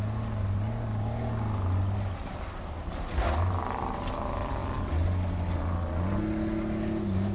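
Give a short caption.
Off-road race vehicles' engines running hard, their pitch rising and falling as they rev and change gear.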